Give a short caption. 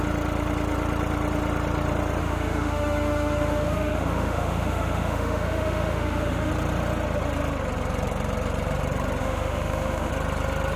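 New Holland 3600-2 tractor's diesel engine running steadily under load, with small rises and dips in engine speed, as the stuck tractor's rear wheels spin in deep mud.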